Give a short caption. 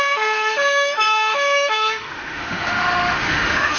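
Fire engine's two-tone siren sounding, switching back and forth between two notes.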